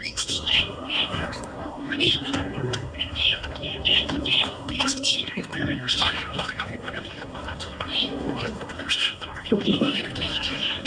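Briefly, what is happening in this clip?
A flock of budgerigars chirping continuously, many short, high calls overlapping.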